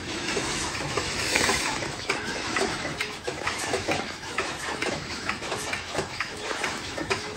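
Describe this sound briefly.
Kassel 31-day pendulum wall clock's movement ticking faintly and steadily.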